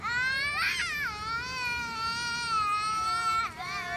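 A child's high-pitched voice holding one long wailing note for about three and a half seconds. It rises at first, then holds nearly level, and a short second call follows near the end.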